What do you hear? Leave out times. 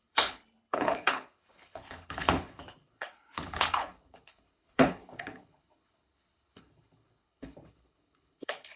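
Hammer blows on a punch against the tabs of a Yamaha Enticer 340 engine's crankcase, driving the halves apart. Sharp, irregular metallic strikes, some with a brief high ring, come in groups.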